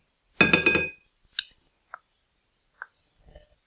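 A small ceramic ramekin and a wooden spoon clinking against a mixing bowl as softened butter is scraped in. There is one loud, ringing clink about half a second in, then a few light taps.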